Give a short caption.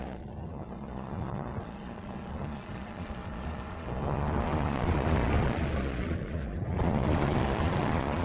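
Motorcycle riding at speed.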